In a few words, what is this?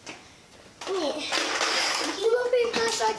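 child voice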